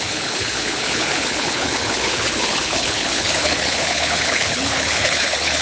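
Shallow mountain stream rushing and splashing over rocks in a small cascade, a steady rush of water.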